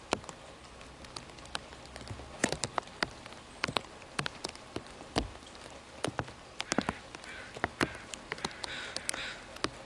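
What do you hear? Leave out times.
Rain falling: many irregular sharp drips and ticks over a steady hiss of rain.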